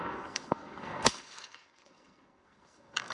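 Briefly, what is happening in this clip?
Three shotgun shots fired at flying ducks.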